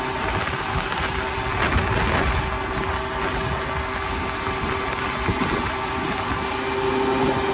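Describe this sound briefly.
Honda Spree scooter's 49 cc two-stroke engine running at a steady pitch while riding along, with wind rushing over the microphone.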